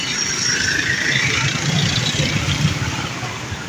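Road traffic passing close by: a car and motorcycles running, a steady low engine rumble over tyre noise.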